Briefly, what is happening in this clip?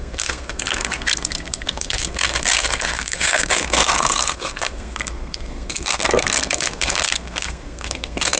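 Foil snack pouch crinkling and crackling in the hands as it is pulled at and torn open, with stretches of paper rustling.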